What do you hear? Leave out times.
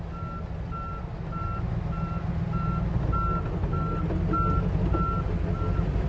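Heavy diesel earthmoving machinery running, most likely the bulldozer.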